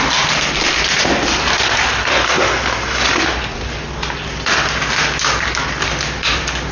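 Irregular light clicks and taps, many short ones scattered throughout, over a faint low steady hum.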